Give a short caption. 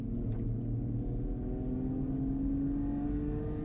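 Toyota Mark II's single-turbo 1JZ 2.5-litre inline-six and its custom exhaust, heard from inside the cabin, pulling up through the gears.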